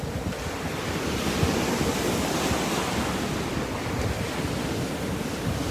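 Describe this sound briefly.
Small waves breaking and washing up a sandy beach.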